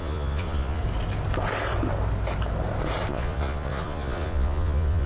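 Close-miked chewing and wet mouth smacks of people eating rice and curry with their hands, in short irregular bursts, with a louder smack about one and a half seconds in and again about three seconds in, over a steady low hum.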